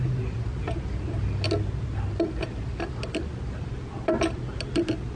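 Irregular light clicks and taps, about a dozen, the loudest about four seconds in, as the metal belt buckle is handled and set down on a wooden tabletop. A faint steady low hum runs underneath.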